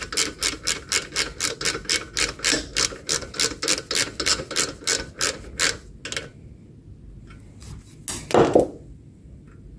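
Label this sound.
ratchet wrench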